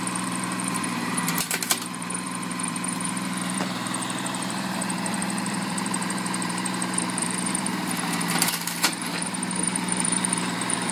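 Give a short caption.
Tractor engine running steadily, driving a PTO-powered firewood saw.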